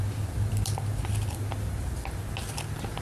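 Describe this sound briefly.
Fingers squishing and kneading fluffy glue slime in a plastic container, giving scattered small wet crackles and pops, over a steady low hum.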